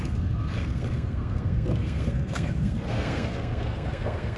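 Steady low rumble of wind buffeting the microphone, over choppy river water lapping against a concrete embankment wall.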